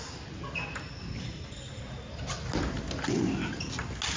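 Table tennis rally: a celluloid-type ping-pong ball knocking sharply off paddles and the table, a few hits spaced about a second apart, with a heavier thud about three seconds in, over the hum of a large hall.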